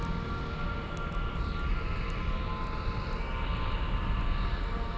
Guangming Rd., Luzhou - walking in the Street
Rainy days, walking in the Street, Binaural recordings, Zoom H6+ Soundman OKM II